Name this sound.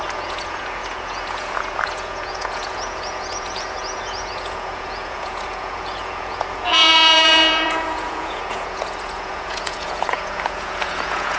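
train horn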